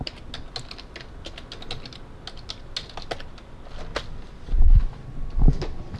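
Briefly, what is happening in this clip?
Computer keyboard keys clicking as a password is typed, in quick irregular taps, with a few heavier low knocks.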